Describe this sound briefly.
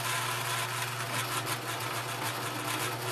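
Drill press running at about 1900 RPM, its small bit milling into mild steel: a steady machine hum with the noise of the cut.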